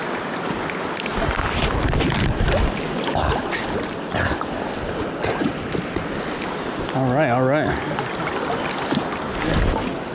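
River current rushing and lapping close around a wading angler, with irregular louder surges of splashing water against the microphone about two seconds in and again near the end. A short wavering voice is heard about seven seconds in.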